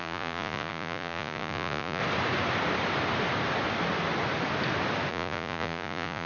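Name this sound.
waterfall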